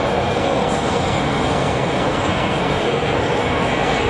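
Steady loud running noise inside a Nanchang Metro Line 2 car as the train travels through a tunnel: wheels on rail and rushing air, with a faint steady hum.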